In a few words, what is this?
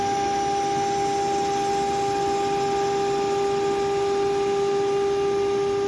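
CNC router spindle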